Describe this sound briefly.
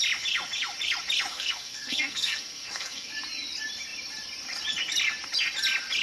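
Birds chirping and singing, with stretches of fast repeated notes, over a steady high-pitched insect drone.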